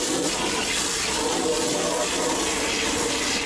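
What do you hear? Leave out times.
Water spraying from a hose nozzle onto the dirt-clogged condenser coil of an old Rheem outdoor air-conditioning unit, a steady hiss of spray.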